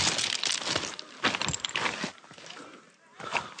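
Irregular crunching and scraping of footsteps on loose rock and scree close to the microphone. It is dense for about two seconds, then dies down.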